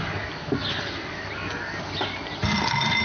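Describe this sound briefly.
A hand rummaging in a glass bowl of pistachios.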